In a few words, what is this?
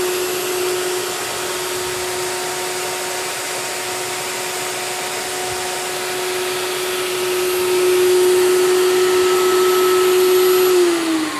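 router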